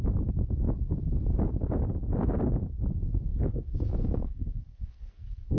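Wind buffeting the microphone: a loud low rumble with rustling crackles that eases briefly near the end.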